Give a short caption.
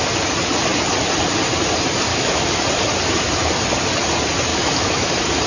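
A small waterfall and mountain stream pouring over boulders: a steady, even rush of water.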